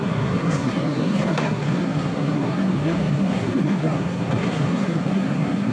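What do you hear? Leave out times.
Steady rumble of a moving passenger train heard from inside the carriage, with occasional sharp clicks and knocks from the wheels and track.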